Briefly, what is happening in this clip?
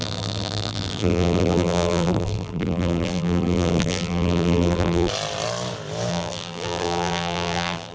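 Race UTV's engine revving hard and falling off again and again as it climbs rough ground.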